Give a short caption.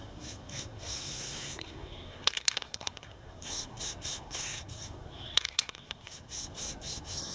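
Aerosol spray-paint can hissing in repeated short bursts.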